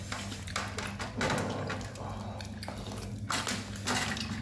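A knife cutting boiled pork on a plate, its blade clicking and scraping against the dish, with scattered clinks of bowls and cutlery.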